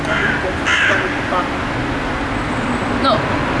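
A crow cawing near the start, a short harsh call about a second in, during a pause in a woman's speech.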